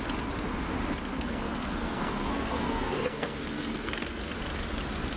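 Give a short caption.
A bicycle chain lock wrapped on the bike rattles and jangles continuously as the bike rides over paving, mixed with the noise of cars passing on the road.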